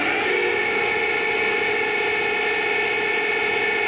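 Okuma Crown 762S-BB CNC lathe running, its spindle finishing a run-up about half a second in and then holding speed with a steady, pitched whine from the motor and drive.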